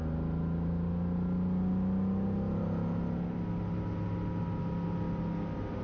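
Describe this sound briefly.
Porsche 911 Carrera 3.2's air-cooled flat-six heard from inside the cabin on a gentle drive, its note rising and falling repeatedly as the car pulls and eases off.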